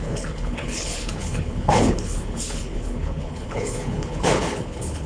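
Wire whisk stirring a liquid carrot and apricot mixture in a pot: irregular swishes and scrapes against the pot, the loudest stroke about two seconds in.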